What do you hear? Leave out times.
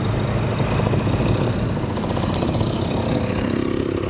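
Motorbike engine running steadily while cruising, heard from on the bike, with road and traffic noise around it.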